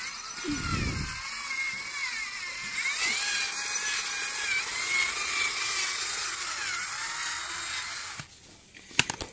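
A 12 V cordless drill whines as it spins a homemade PVC chain-drive tractor gearbox, its pitch wavering up and down, until it stops about eight seconds in. There is a brief low thump about half a second in, and a few sharp clicks come near the end.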